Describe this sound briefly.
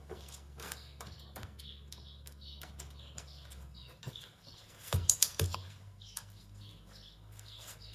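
Scattered sharp taps and knocks of a black Orpington hen's claws and beak on a wooden board ramp and a sheet-covered table.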